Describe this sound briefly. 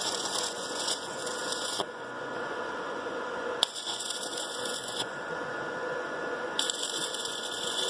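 Electric arc welding on sheet metal.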